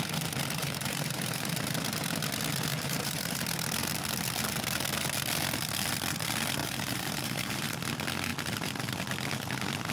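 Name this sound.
dragster engine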